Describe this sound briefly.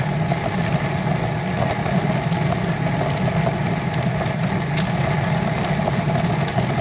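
Steady rumble of a Bianchi Aria road bike's tyres and drivetrain rolling slowly uphill on rough tarmac, picked up through the bike-mounted camera, with scattered light clicks.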